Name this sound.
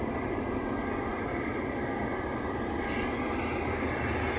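car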